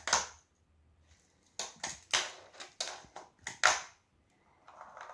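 Fingerboard popped and landing on a wooden floor: a series of sharp plastic-and-wheel clacks in small quick groups as the trick is tried again and again.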